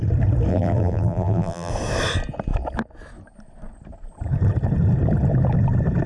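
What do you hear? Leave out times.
A diver breathing through an underwater regulator: a short hiss of each inhale.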